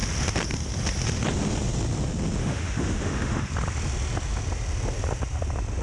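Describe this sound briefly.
KTM 1290 Super Adventure's V-twin engine running under way at road speed, heard through heavy wind buffeting on the microphone.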